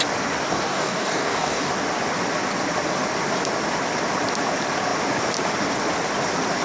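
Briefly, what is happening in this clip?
Steady rushing noise like running water.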